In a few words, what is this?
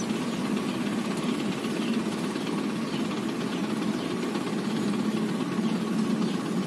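truck engine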